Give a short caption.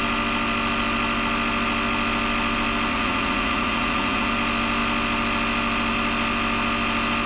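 Built-in air compressor of a CAT CJ1000DXT jump-starter power station running with a steady drone as it inflates a car tire toward a set 30 psi, the pressure coming up fast.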